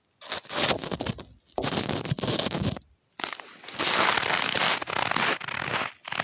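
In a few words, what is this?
ice auger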